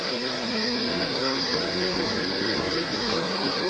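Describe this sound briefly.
Sport motorcycle engine running hard on a race track over a steady hiss.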